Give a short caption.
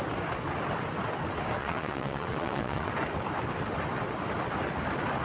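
Steady wind rush buffeting the microphone of a moving motorcycle, with the motorcycle's engine running underneath.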